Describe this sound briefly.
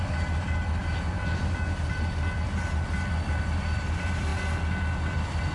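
Freight train of covered hopper cars rolling slowly past, shoved by a Canadian Pacific Geep and GE diesel locomotives.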